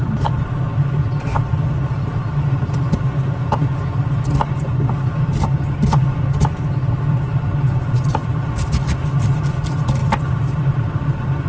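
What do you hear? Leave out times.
Scattered light clicks and taps of small hard objects being handled, over a steady low hum.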